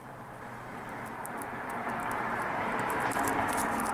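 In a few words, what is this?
blunt wrap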